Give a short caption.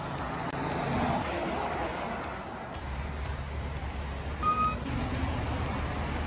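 Freeway traffic rushing past.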